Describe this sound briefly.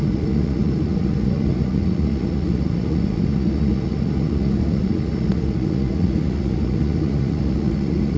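Boeing 737 jet engines heard from inside the cabin over the wing: a steady hum at low thrust.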